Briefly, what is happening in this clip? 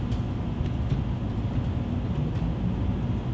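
Steady low hum of room noise.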